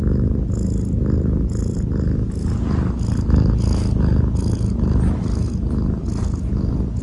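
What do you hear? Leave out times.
Domestic cat purring steadily and softly while being petted.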